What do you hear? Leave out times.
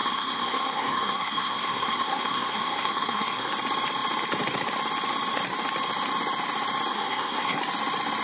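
Electric food chopper's motor running steadily with a constant whine, its blade grinding chicken meat into meatball paste.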